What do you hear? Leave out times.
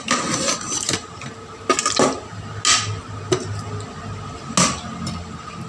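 Metal spoon scraping and clinking against a rice cooker's metal inner pot while stirring chicken pieces in curry sauce.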